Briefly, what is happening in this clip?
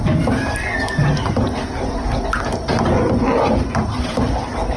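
A wooden spoon stirs a thick cornmeal-and-butter mixture in a non-stick frying pan, making irregular scraping and stirring noises against the pan.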